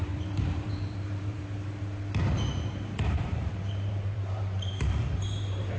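Volleyball striking and bouncing on a wooden gym floor: four sharp thuds spread over the few seconds, with short squeaks of sneakers on the floor and a steady low hum underneath.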